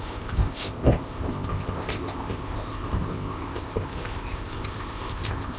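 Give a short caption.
Twin outboard motors running at slow trolling speed, a steady low rumble with water washing past the hull.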